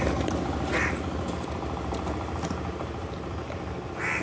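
Motorcycle engine idling steadily, with a sharp click about half a second in as the cardboard box is handled.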